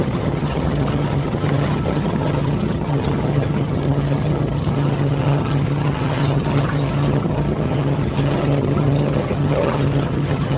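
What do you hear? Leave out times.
Honda FourTrax Foreman Rubicon 4x4 ATV's single-cylinder engine running steadily as the quad rides a rocky dirt trail, with a constant rush of noise over the engine hum.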